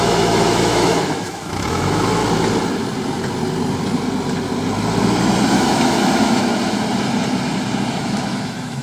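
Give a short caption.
JCB 3DX backhoe loader's diesel engine running and revving under load as the machine drives forward and pushes soil with its front loader bucket.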